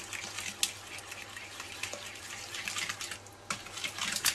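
Spoon stirring thick, sticky chocolate cake batter in a bowl: a run of wet, squelching scrapes and slaps, easing off briefly past three seconds in, then quickening near the end.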